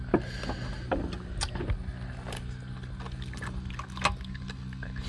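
Close-up eating sounds: chewing and crunching of grilled shrimp, with a handful of short sharp cracks, over a steady low hum.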